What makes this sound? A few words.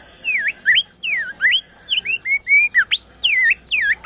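songbird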